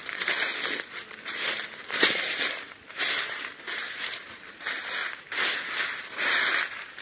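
Footsteps crunching through a thick layer of dry fallen leaves, one crunching step about every half second, tailing off near the end.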